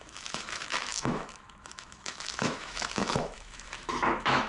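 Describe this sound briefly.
Plastic bubble wrap crinkling and rustling in the hands as a wrapped part is unwrapped, with irregular sharp crackles.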